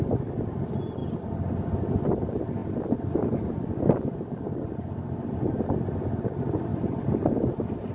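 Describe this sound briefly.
Fishing boat's engine humming steadily under gusting wind on the microphone, with waves washing against the hull as the boat rocks.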